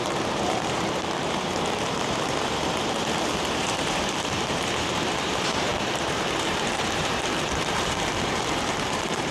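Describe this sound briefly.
Steady hiss of rain and wet city traffic.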